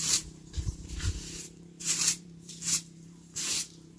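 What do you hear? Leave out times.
Short straw hand broom sweeping packed dirt ground.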